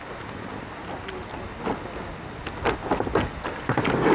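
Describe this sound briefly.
Handling noises in an inflatable boat as a freshly caught perch is landed and held: scattered sharp clicks and knocks.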